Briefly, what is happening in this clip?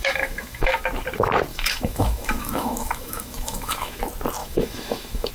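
Close-miked chewing of a nut-filled financier: the nut pieces crackle and crunch between the teeth in quick irregular bites, with soft wet mouth sounds in between.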